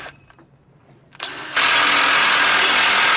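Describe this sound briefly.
Cordless power driver with a long socket driving a bolt into the concrete pier through a post's base plate, running in four bursts.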